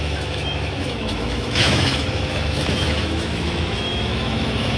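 Bus engine and drivetrain running, heard from inside the passenger saloon of the moving bus, with a short hiss about two seconds in.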